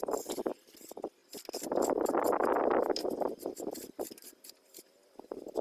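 Wet cement mortar being rubbed and smoothed by hand, in short scratchy strokes, with one longer, louder rub from about one and a half to three and a half seconds in.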